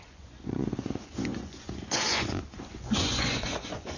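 A baby making several short, rough, breathy vocal outbursts, grunts and huffs of excitement; the loudest comes about halfway through.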